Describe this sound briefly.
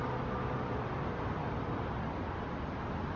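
Steady road traffic at a busy city junction: cars, a motorbike, a bus and a van passing, with engine notes rising and falling as they go by.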